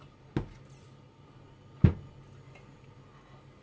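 Two light knocks about a second and a half apart as objects such as a plastic butter tub are set down on a kitchen counter, over a faint steady low hum.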